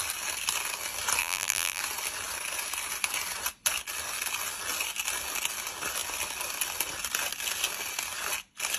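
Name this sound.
coffee grinder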